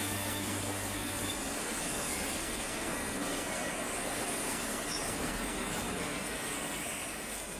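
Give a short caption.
CNC turning lathe running in production: a steady machining din.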